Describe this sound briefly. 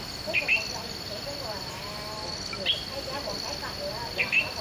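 An insect trilling steadily at a high pitch.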